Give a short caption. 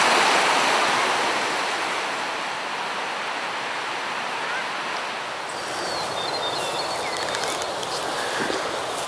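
A stony river rushing steadily.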